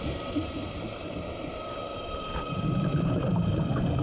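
Underwater ambience picked up by a diver's camera: a steady rushing noise with a faint steady whine, swelling into a louder low rumble about three seconds in.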